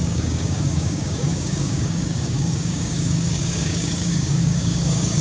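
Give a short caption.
Steady outdoor background noise: a continuous low rumble under an even hiss, with no distinct events.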